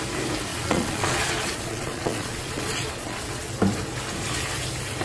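Chicken pieces frying down in thick masala in a non-stick pan, a steady sizzle, while a wooden spatula stirs them and knocks against the pan a few times.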